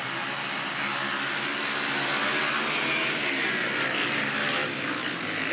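Several 500cc single-cylinder speedway motorcycles racing on a shale track, a continuous mixed engine drone that swells slightly a couple of seconds in.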